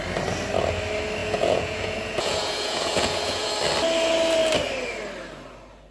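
Electric hand mixer whipping cream and condensed milk to soft peaks: the motor whines steadily, with a few clicks. About five seconds in it is switched off, and the pitch falls as it winds down to stop.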